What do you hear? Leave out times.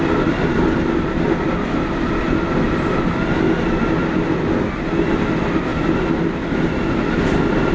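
JR Hokkaido 711 series AC electric multiple unit running at speed, heard from inside behind the cab: a steady rumble of wheels on rail with a faint whine that wavers slightly in pitch.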